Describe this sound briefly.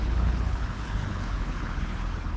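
City street traffic.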